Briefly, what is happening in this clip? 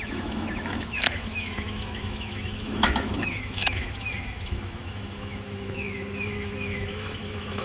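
Honeybees humming steadily around an open hive, while a bird repeats short falling chirps in groups of three or four. A few sharp clicks of handling come through.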